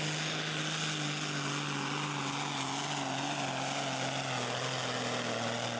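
Valtra pulling tractor's diesel engine running flat out under heavy load as it drags the weight sled, a steady loud drone whose pitch sinks slightly as the pull goes on.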